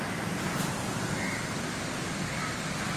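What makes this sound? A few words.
bird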